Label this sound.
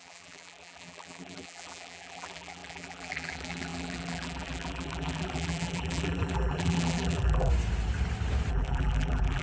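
car engine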